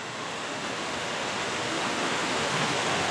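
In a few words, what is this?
stream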